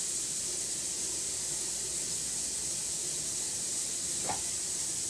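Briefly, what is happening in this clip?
Leaves rustling and light knocks of plant pots being handled.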